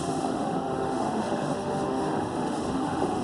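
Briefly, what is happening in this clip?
Inside an articulated city bus under way: steady engine and road noise.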